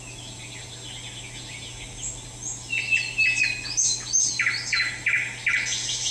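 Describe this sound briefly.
Songbirds singing.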